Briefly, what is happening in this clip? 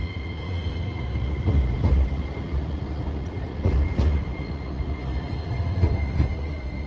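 Hiroshima Electric Railway 5100-series Green Mover Max articulated low-floor tram running past on street track: a low rumble with a steady high whine. Sharp wheel clacks come in pairs a few times as its bogies pass.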